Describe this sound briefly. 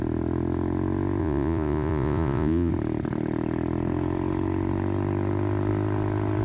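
A 125cc pit bike's single-cylinder engine running under way, its pitch climbing and falling several times as it revs up and eases off, with its clogged carburettor jets freshly cleared.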